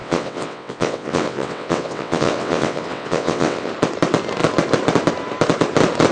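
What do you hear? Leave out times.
Fireworks finale.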